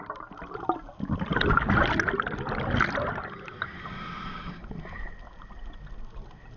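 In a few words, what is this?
scuba regulator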